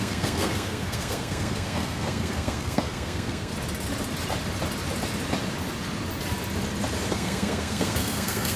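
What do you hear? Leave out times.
Mixed freight train rolling past steadily: a continuous rumble of steel wheels on rail, with irregular clicks as the wheels cross rail joints.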